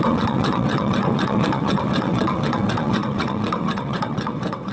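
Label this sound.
ticking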